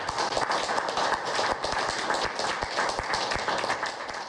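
Audience applauding: many hands clapping in a dense, steady patter that stops abruptly at the end.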